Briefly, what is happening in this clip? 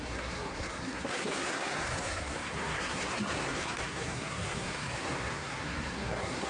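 Small lake waves washing onto a pebble shore, with wind on the microphone.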